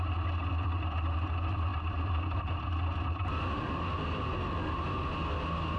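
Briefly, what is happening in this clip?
A motor vehicle running at a steady pace, its engine note holding constant without revving up or down.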